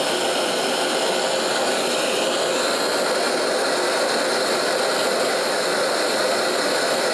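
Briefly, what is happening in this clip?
Handheld gas torch burning steadily as its flame is played along the spine and tang of a hardened 1084 steel blade set in wet sand. This is the soft back draw: it softens the spine and tang while the wet sand keeps the heat off the hardened edge.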